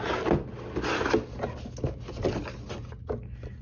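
Cardboard and plastic packaging rustling and scraping as an inner tray is slid out of a box sleeve and paper leaflets are picked up. Louder in the first second and a half, then fainter, with a few light knocks.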